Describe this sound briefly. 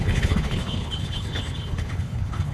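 Steady low rumble of street and stall noise, with a few sharp metal clicks and short high scraping tones from utensils at a dosa griddle.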